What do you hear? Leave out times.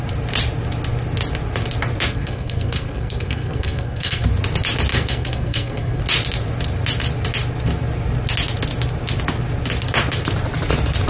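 Wood fire in a fireplace crackling, with sharp irregular pops, some much louder than others, over a steady low hum.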